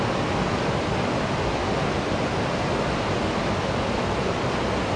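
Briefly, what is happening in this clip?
Steady, even hiss of room tone with a faint low hum underneath.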